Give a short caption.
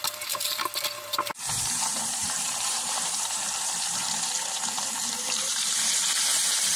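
Pumpkin and eggplant pieces sizzling as they fry in a pan.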